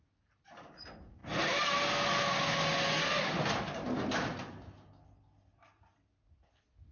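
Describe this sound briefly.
Scheitfix 25 kindling machine cutting a fed-in board into kindling.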